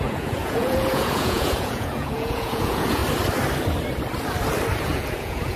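Small waves washing up onto a sandy beach, the surf swelling and easing every couple of seconds, with wind rumbling on the microphone.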